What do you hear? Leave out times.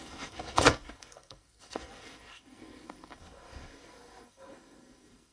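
Rustling and handling noise on a handheld camera's microphone.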